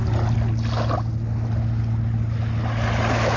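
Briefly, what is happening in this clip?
A steady low engine hum carries on under small waves lapping at the shoreline, with wind gusting on the microphone.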